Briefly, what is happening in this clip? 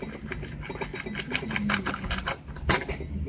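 Knife prying and scraping at the hinge of a raw oyster shell: a run of small clicks and scrapes.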